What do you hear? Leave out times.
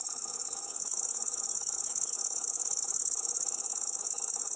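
Common grasshopper warbler reeling.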